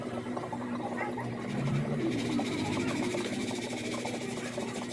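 Teddy bear (long-haired Syrian) hamster nibbling a piece of apple: faint small crunching clicks over a steady low hum, with one sharp click near the end.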